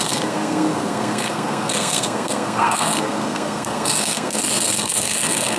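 Small hobby RC servo buzzing faintly in short, irregular bursts, with a longer burst near the end: it is vibrating instead of holding its position.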